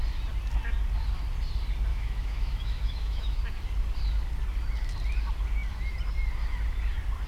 20:51 Berlin, Buch, Moorlinse - pond, wetland ambience
Deutschland